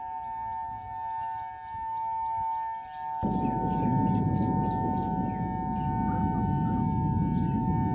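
A loud, steady siren-like tone holding two pitches together. About three and a half seconds in, a loud low rumble joins it, and both cut off suddenly just before the end.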